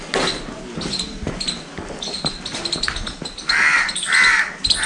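A crow cawing, a run of short harsh calls about every half second starting about two-thirds of the way in.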